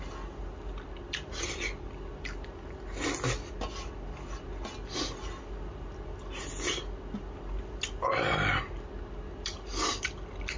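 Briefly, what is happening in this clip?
A person eating chicken sausage by hand: chewing and mouth clicks, with fingers scraping in a steel bowl.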